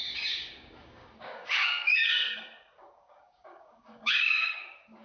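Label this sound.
parakeet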